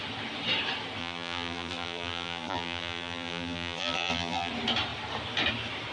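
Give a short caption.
Sweet potato puas deep-frying in oil on a low flame in a steel kadhai, a steady sizzle.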